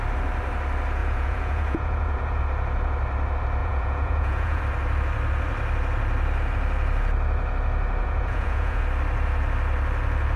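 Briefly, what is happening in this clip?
A fishing boat's engine running steadily, heard from inside the wheelhouse as a low, unbroken drone.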